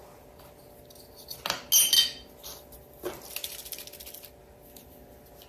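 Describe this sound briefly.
Scattered clicks and clinks of small make-up repressing tools and a square pressing mould being handled and set down on a metal plate, some with a brief metallic ring.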